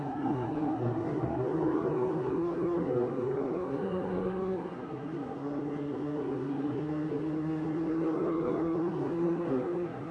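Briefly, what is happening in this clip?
Ford Fiesta ST Mk7 (tuned to 221 PS) turbocharged 1.6-litre four-cylinder heard from inside the cabin, accelerating hard in the gears: the engine note climbs, drops at each upshift and climbs again.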